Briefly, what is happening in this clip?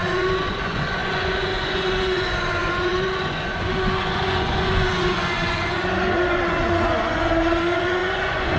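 Electric pot hauler on a boat's gunwale whining steadily as it winds in the rope on a spanner crab pot, its pitch wavering slightly as the load changes.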